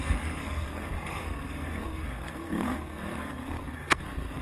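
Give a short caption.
Dirt bike engine heard from the rider's helmet, its pitch rising and falling as the throttle is worked over a rough dirt trail.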